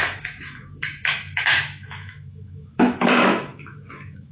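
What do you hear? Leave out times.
Cooked king crab leg shell being cracked and snapped apart by hand: a string of short, sharp irregular cracks.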